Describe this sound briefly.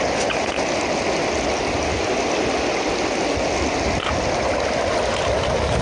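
River water rippling and trickling over a shallow pebble bed at the bank: a steady rushing, with a few faint clicks.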